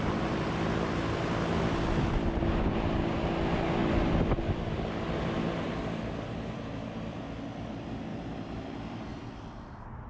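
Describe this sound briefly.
Central air-conditioner condensing unit running just after start-up: the compressor hums while the outdoor fan comes up to speed.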